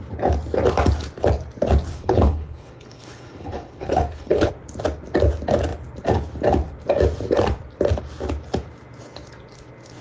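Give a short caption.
German shorthaired pointer chewing a beef bone.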